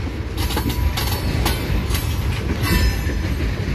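Freight train of tank cars and boxcars rolling past: a steady low rumble with irregular clacks of wheels over rail joints, and a brief wheel squeal about three seconds in.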